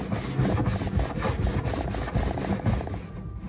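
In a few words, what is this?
hand rubbing wood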